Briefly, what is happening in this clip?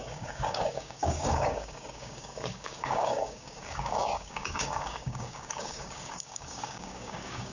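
A spoon stirring thick, leafy vegetable soup in a large pot.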